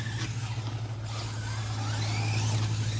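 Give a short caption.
Traxxas Unlimited Desert Racer RC trucks driven on a dirt track. Their brushless electric motors whine, rising and falling in pitch again and again with the throttle, over a steady low hum.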